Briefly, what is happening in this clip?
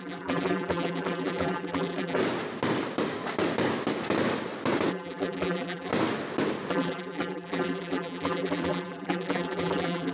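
Fireworks display: a few separate bangs.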